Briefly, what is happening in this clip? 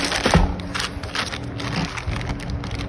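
Plastic courier mailer bag handled and torn open by hand.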